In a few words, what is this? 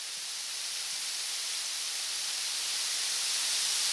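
wind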